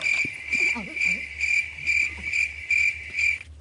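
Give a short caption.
Cricket chirping.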